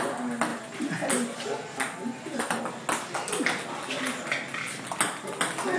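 Table tennis balls clicking off bats and the tabletop in a quick run of shots, about two to three sharp hits a second, with voices mixed in.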